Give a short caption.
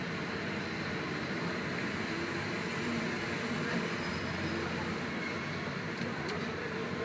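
Steady low engine drone and road noise inside a bus moving slowly in heavy city traffic.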